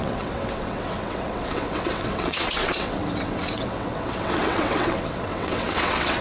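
Rolling pizza-cutter wheel crunching through a baked pizza's crust onto a wooden cutting board, in two louder passes: one about two and a half seconds in and one near the end.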